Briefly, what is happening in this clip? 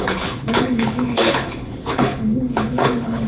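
Crab legs being cracked and picked apart by hand over foil pans.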